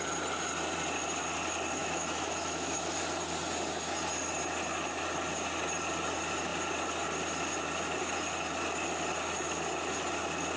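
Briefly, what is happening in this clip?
Truck-mounted borewell drilling rig drilling, its engine and drill running with a steady, unbroken noise while water and rock cuttings spray out of the borehole.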